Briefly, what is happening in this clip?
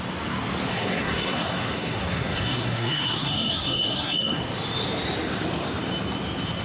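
Road traffic noise heard from a moving vehicle: a steady rush of engine and road noise.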